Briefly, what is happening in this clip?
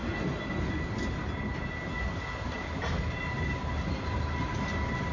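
A work train passing close by.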